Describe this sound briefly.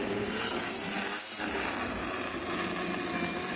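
Handheld electric power saw running steadily as it cuts through a cardboard box.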